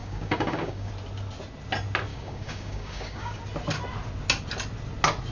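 Scattered metallic clicks and knocks as a heavy-duty long-arm stapler and a stack of paper are handled, about seven in all, with a short paper rustle just before half a second in. A steady low hum runs underneath.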